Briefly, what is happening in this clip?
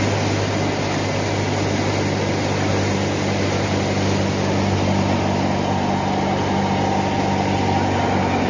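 Wheat threshing machine running steadily, a loud continuous engine-driven drone, its pitch shifting slightly a few times.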